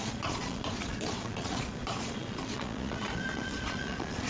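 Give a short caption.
Metal wire whisk scraping and tapping against a glass bowl as thick batter is scraped out into a container, giving irregular light clicks and scrapes.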